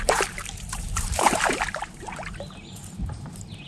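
A small fish splashing and thrashing at the water's surface beside a canoe as it is reeled in, with irregular splashes that are busiest in the first two seconds and then die down.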